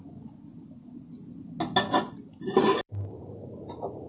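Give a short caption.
A steel ladle clinking and scraping against a serving bowl in three short bouts of clatter.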